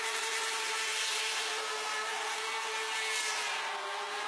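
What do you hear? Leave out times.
Motorcycle engine held at high revs during a burnout, spinning its rear tyre into smoke.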